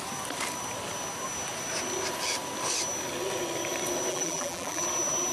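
RC scale crawler truck's electric drivetrain whining as it crawls over moss: a steady high whine with a lower, wavering drone under it. A few short rustles about two and a half and three seconds in.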